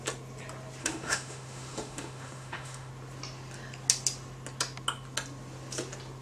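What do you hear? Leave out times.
Soft taps, clicks and rustles from hands and clothing as a person signs, over a steady low electrical hum.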